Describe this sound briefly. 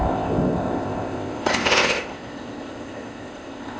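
DC TIG welding arc run off a stick welder, burning with a low hiss on steel plate.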